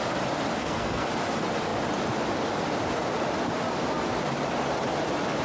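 Steady rushing of a small waterfall on a mountain stream, water pouring over rock ledges into a pool.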